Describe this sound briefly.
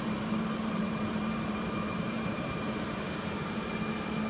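Regional double-deck electric train pulling away, its electric traction equipment giving a steady low hum and a thin high whine over the running noise.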